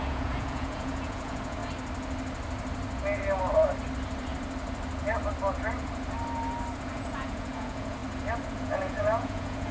McDonald's, Swaythling, Southampton, UK - 007 Drive Thru
7 January, 21:06